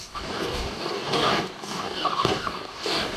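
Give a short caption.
Element RC Enduro Trail Walker RC crawler climbing a dirt slope: its electric motor and gears whine in short, uneven throttle bursts while the tires scrabble over dirt and grit.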